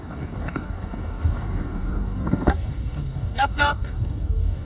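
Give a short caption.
Car driving on a mountain road, heard from inside the cabin.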